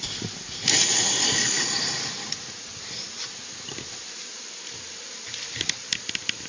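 Honeybees buzzing around their hive, with a louder rush of noise about a second in that fades over the next second or so, and a few quick, sharp clicks near the end.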